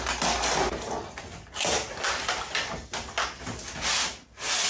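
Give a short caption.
Cardboard box and clear plastic blister tray of an action figure being opened and handled: irregular scraping, crackling and knocking in short bursts.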